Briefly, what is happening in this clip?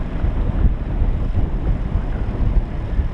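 Wind buffeting the microphone of a camera on a moving bicycle: a steady low rumble that rises and falls in gusts.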